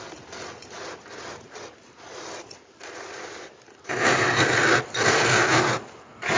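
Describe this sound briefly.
Metal spoon scraping thick freezer frost, the loosened frost crunching as it drops into a steel plate.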